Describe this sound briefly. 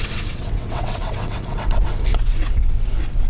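Knife sawing through cooked venison backstrap on a plastic cutting board, with rasping strokes and scattered light knocks.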